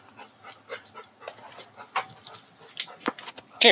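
A dog panting in quick, faint breaths, about four a second, as it comes in from a retrieve. A man calls 'here' near the end.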